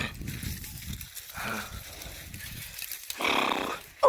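Water buffalo calling: a short, faint call about halfway through, then a loud, full bellow near the end lasting about half a second.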